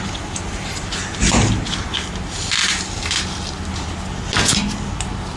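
Hands handling wet tape and foam insulation on an air-conditioner pipe joint: a few sharp scrapes and knocks, over a steady low hum.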